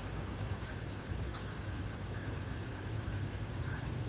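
Insects trilling steadily in the background: one continuous, high, finely pulsing tone.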